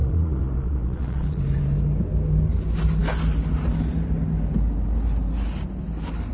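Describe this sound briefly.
A vehicle engine running at a steady low hum, which fades and comes back. Over it are scattered clicks and scrapes of hand tools on the car's bumper.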